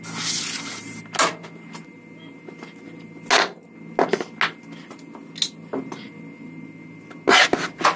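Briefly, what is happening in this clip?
Molding sand being worked by hand in a mold flask.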